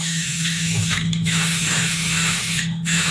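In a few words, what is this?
spray can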